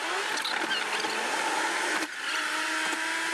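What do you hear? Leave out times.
Car engine and road noise heard inside the cabin while driving.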